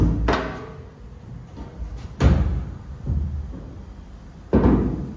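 Aluminium sheet panel knocking and clanking against an aluminium boat hull as it is pushed into place: about five sharp knocks a second or two apart, each with a short ring.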